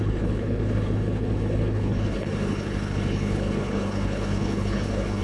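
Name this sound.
boat engine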